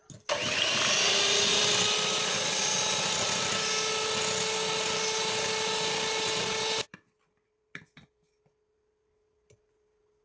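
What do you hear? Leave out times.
Electric hand mixer with twin beaters whipping double cream in a glass bowl.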